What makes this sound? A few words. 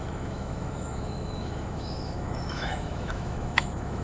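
outdoor ambience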